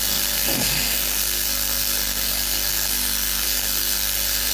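Steady electrical mains hum and buzz from the amplified sound system between spoken lines, with one brief faint sound about a second in.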